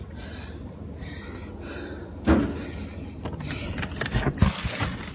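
Rustling and handling noise, a thump about two seconds in, then a run of clicks and a rattle as an interior door with a metal knob is handled.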